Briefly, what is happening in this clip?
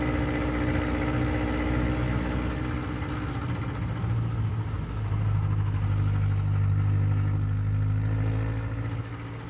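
Engine of the vehicle the camera rides in, running steadily along a road and heard from on board, its pitch shifting several times with speed.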